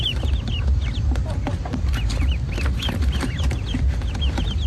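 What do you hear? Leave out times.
Poultry calling while feeding at a tub of mash, with runs of quick, short, high chirping notes again and again. Under the calls runs a steady low fluttering rumble.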